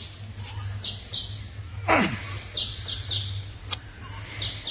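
Small birds chirping in short repeated notes, with one loud sharp falling squeak about two seconds in and a steady low hum underneath.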